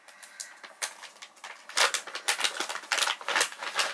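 Snack packet crinkling and rustling as it is opened by hand: faint handling at first, then a run of loud crackling rustles from about two seconds in.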